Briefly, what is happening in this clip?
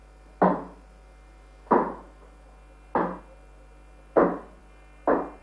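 Tower clock bell of St. Mary's Basilica in Kraków striking the hour of noon, relayed over FM radio.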